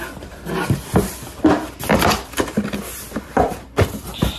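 Cardboard subscription box being opened and its contents handled: a string of irregular knocks and clicks with light rustling between them.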